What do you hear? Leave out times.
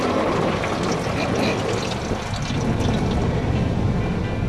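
Automatic car wash water jets spraying against the car, heard from inside the cabin.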